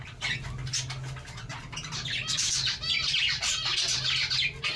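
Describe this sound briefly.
A small flock of budgerigars chattering.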